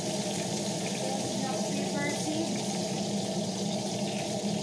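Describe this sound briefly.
Kitchen range hood exhaust fan running: a steady rushing noise with a motor hum, plus a few faint clinks of a spoon on the pot.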